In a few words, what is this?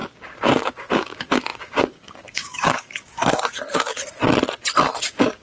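ice chewing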